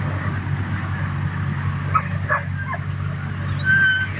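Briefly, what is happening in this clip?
Dutch Shepherd puppies yipping at play.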